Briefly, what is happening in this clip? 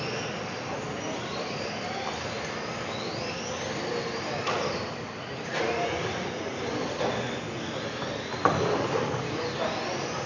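Electric RC touring cars racing, their motors whining and rising and falling in pitch over and over as the cars accelerate and brake around the track.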